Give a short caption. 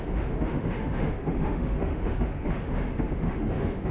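EF66 electric locomotive and a long train of container wagons rolling past.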